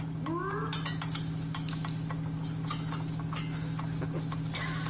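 Workshop sounds: a steady low hum with light, irregular clicks and taps throughout, and a brief rising squeak about half a second in.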